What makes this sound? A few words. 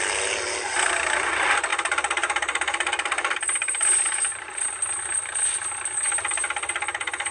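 rattle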